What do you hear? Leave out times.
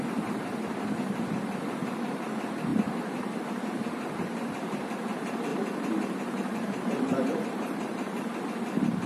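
A steady mechanical running noise, even throughout, with faint low voices now and then.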